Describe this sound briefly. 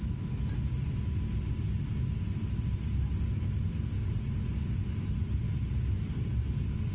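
Cabin noise of a turboprop airliner on its descent to land: the engine and propeller make a loud, steady low drone with a thin constant high tone running above it.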